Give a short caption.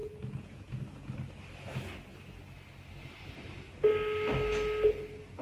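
Telephone ringback tone on speakerphone.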